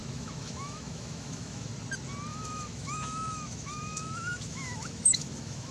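Baby macaque giving a string of short, thin coo calls, each about half a second and slightly rising, over a steady low rumble.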